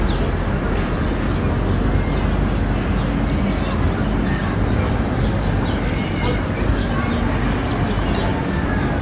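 Outdoor promenade ambience: a steady low rumble of background noise with faint distant voices, and short bird chirps scattered through the middle and near the end.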